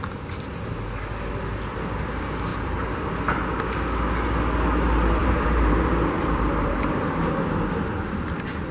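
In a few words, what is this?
traffic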